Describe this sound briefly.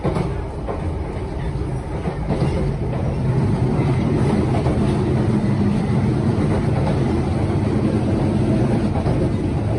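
London Underground 1972 Stock train heard from on board while running along the track.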